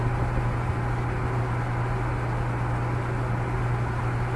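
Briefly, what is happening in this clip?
Steady low hum with an even hiss: background noise of the recording, with no speech.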